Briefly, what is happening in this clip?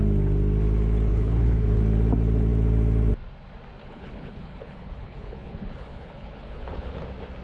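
Off-road 4x4 engines running at crawling speed on a rocky dirt trail, a steady low drone with the throttle rising and falling.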